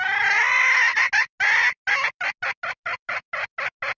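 Junglefowl hen calling: one long drawn-out note that rises at its start, then a run of short clucks at about four a second. It is played as a lure call, a hen's call said to ask for mating, to draw in males.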